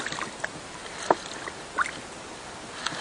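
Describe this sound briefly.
A hooked pike thrashing and splashing at the surface beside an inflatable boat, in two bursts.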